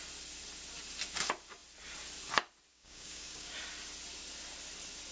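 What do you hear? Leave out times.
Chef's knife cutting broccoli on a plastic cutting board, the blade knocking on the board a few times, over a steady hiss of onions frying in butter.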